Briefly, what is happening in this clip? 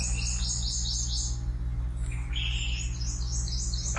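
A songbird singing two phrases of quick, evenly repeated high notes.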